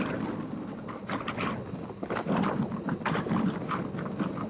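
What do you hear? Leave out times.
Motorcycle riding at road speed, heard from a handlebar-mounted camera: wind buffeting the microphone over the engine's low running note, with frequent rattling clicks and knocks from the shaky mount.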